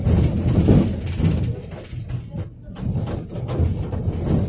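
Low, uneven rumble of a KTM-5 (71-605A) tram car running along the rails, heard from inside the car, with scattered knocks and rattles; it eases briefly in the middle.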